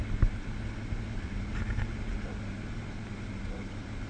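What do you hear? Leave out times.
Outboard motor of a bass boat running at steady speed.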